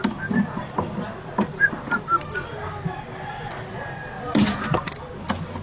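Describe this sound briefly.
Scattered small clicks and knocks as hands work the white plastic brake lever loose from a Sharp top-load washing machine's clutch assembly, beside its pulley.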